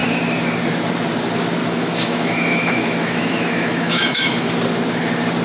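A marker pen drawing on a paper easel pad: faint, thin, high squeaky strokes. About four seconds in come two sharp clicks close together, the loudest sounds, over a faint steady low hum.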